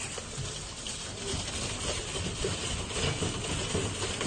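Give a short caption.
Pedal boat being pedalled across a lake, its paddle wheel churning the water in a steady rush.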